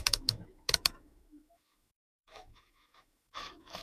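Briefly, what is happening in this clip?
Hands handling a plastic table lamp.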